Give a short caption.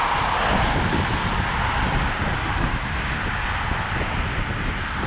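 Wind rumbling on the microphone outdoors.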